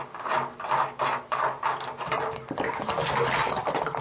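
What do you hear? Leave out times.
Metal clinks, clatter and scraping as an electric water heater's screw-in heating element is turned out with a breaker bar and socket and swapped by hand.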